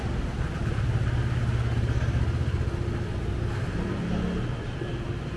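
A motor vehicle's engine running close by, swelling to its loudest about one and a half seconds in and then easing off, over general street noise.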